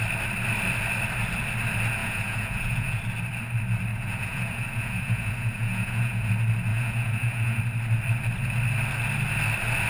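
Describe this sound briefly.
A car driving at steady speed.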